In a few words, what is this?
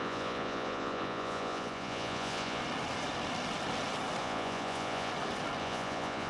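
welding torch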